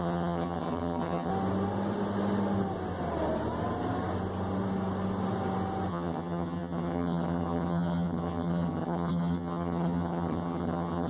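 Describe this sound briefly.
New Holland RG140B motor grader's diesel engine running under way, heard from inside the cab, its pitch rising and falling several times as the engine speed changes.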